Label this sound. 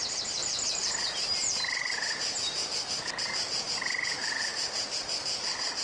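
frog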